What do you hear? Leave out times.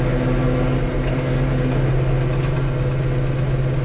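John Deere 5085M tractor's four-cylinder diesel engine running steadily, heard from inside the cab.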